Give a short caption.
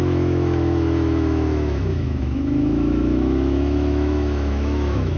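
Off-road vehicle engine running continuously on a trail ride, its pitch dropping and climbing again several times as the throttle is eased off and opened back up.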